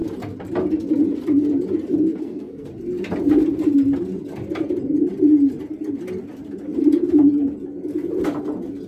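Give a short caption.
Racing pigeons cooing, several birds' coos rising and falling one after another without a break: the courtship cooing of newly paired birds.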